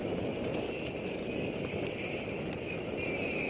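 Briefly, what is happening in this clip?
Wind rushing over the camera microphone and the rolling rumble of a mountain bike descending a dirt trail at speed.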